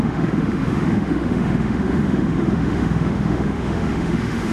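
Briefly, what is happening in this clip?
Bell Boeing MV-22 Osprey tiltrotor hovering low and setting down in helicopter mode, its two proprotors and turboshaft engines running loudly and steadily.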